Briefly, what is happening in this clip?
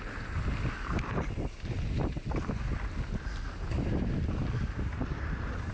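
Wind buffeting a GoPro action camera's microphone as a mountain bike rides down a dirt jump line. The bike's tyre rumble runs underneath, and scattered knocks and rattles come from the bike.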